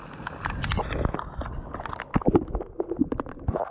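Irregular tapping and patter of water drops striking a waterproof camera housing and the plastic kayak, over a faint wash of moving water.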